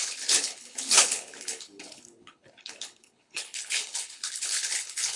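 Bowman baseball card pack wrappers crinkling and rustling as the packs are handled, in bursts with a short lull about halfway through.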